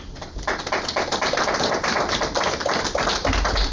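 A fast, irregular run of sharp taps starts about half a second in, with a heavier low thump near the end.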